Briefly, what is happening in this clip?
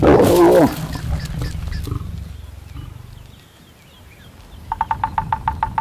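Lions growling during mating.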